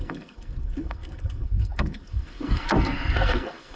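Sounds of moving about in a canoe on the water: scattered light knocks against the hull, and a louder rush of water with clicks about three seconds in.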